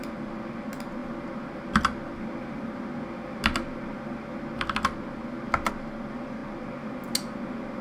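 Scattered clicks of a computer keyboard and mouse during CAD work: single presses and a few quick runs of two or three clicks, with gaps of a second or more between them, over a faint steady hum.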